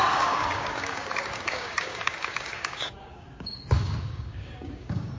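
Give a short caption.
Volleyball rallies: about a dozen sharp thuds of the ball being hit and striking the hardwood floor, among players' shouts and voices, echoing in a large gymnasium.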